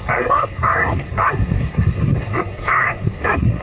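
Young puppies whimpering: a string of short, high cries that waver up and down in pitch, about seven over four seconds, some in quick runs.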